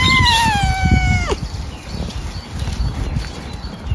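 A black-and-white domestic cat meows once: one long call of about a second and a half that falls slightly in pitch and drops away sharply at the end.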